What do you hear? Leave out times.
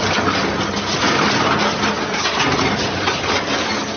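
Hydraulic two-shaft shredder tearing up scrap aluminum: a dense, continuous clatter and grinding of metal being cut between the rotating shafts, with a steady low hum from the machine's drive underneath.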